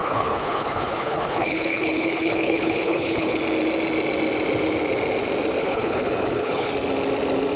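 RC scale model truck running, its sound module playing a diesel truck engine; the engine sound changes abruptly about one and a half seconds in.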